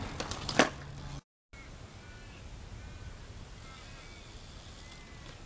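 BMX bike hitting a skate park box: a heavy thump just after the start and a couple of sharp knocks about a second later. After a brief dropout, quieter outdoor air with birds chirping faintly.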